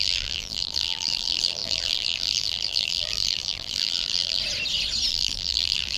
Überraschend viele Spatzen versammeln sich in Büschen und pflegen den geräuschvollen Austausch